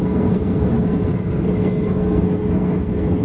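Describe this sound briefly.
Cabin noise of a Boeing 737-800 taxiing, heard from a window seat by the wing: a steady drone from the CFM56-7B engines near idle thrust, with a few held humming and whining tones.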